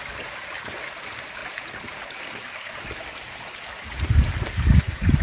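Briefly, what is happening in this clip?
Small, shallow woodland stream trickling over mossy rocks, a steady running-water sound.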